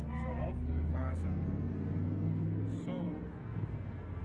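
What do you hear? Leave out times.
Street traffic: a low, steady hum of car engines running close by, shifting in pitch as vehicles move, with people talking faintly in the background.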